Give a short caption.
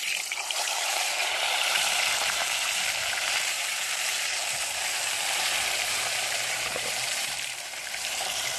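Hot oil sizzling in a cast-iron pot as a whole fish is lowered in to deep-fry. The sizzle starts suddenly and carries on as a steady crackle.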